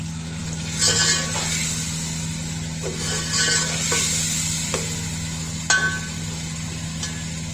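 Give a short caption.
Sliced onions and ground spices sizzling in hot oil in an aluminium pot, stirred with a steel ladle that scrapes and clinks against the pot a few times. A steady low hum runs underneath.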